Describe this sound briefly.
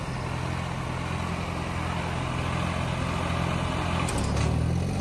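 Swaraj tractor's diesel engine running steadily.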